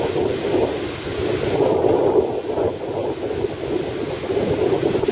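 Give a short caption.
Strong wind blowing on the microphone over breaking surf: a steady rushing rumble that swells and dips with the gusts.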